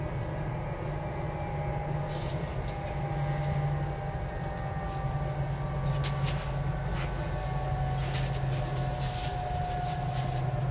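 Siemens Velaro D (DB Class 407) high-speed train decelerating on 15 kV 16.7 Hz AC: its IGBT traction inverter sounds as steady tones that shift slightly downward in steps, over the rumble of wheels on rails, with scattered light clicks.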